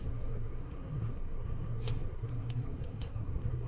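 Cardstock and sticky tape being handled at close range: a scattering of small irregular clicks and crinkles as tape is pressed onto a paper ring, over a steady low hum.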